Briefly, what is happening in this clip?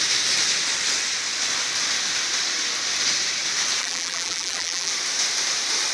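Heavy rain falling on a flooded street, a steady hiss.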